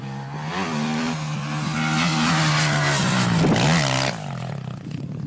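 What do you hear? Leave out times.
Dirt bike engine revving hard on a motocross track, its pitch climbing and dropping again and again with throttle and gear changes.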